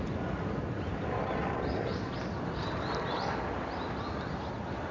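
A bird calling in a run of short high chirps for a couple of seconds, starting about two seconds in, over a steady low outdoor background.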